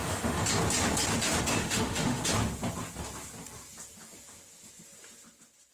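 Samsung WF80F5E0W4W front-loading washing machine spinning a very unbalanced load and coming down from speed: the drum rumbles and the cabinet knocks hard, about five knocks a second, for a few seconds, then the rumble fades as the drum slows.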